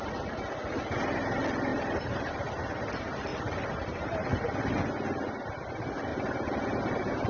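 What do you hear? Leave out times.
Steady engine rumble and road noise heard from a vehicle moving slowly along a street.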